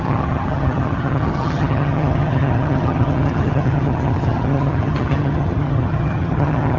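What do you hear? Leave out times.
Boeing P-8A Poseidon's twin CFM56-7B turbofan engines heard in a display flypast.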